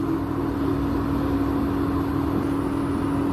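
Induction cooktop running with a steady low hum under a faint hiss.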